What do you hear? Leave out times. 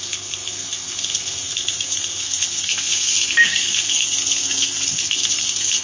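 Panch phoron seeds sizzling and crackling in hot mustard oil in a kadai.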